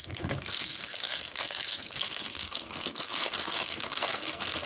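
Foil booster pack wrapper crinkling, handled and opened by hand, a dense irregular crackle.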